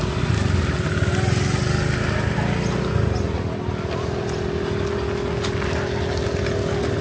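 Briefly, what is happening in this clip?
A motor engine running close by.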